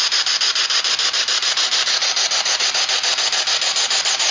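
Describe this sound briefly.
Spirit box (ghost box) radio scanning through stations: a steady hiss of static chopped into rapid, even pulses, with no voice coming through.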